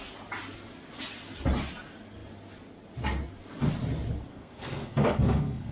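A cupboard door being opened and shut, heard as a few separate dull knocks, the loudest pair close together a little after five seconds in.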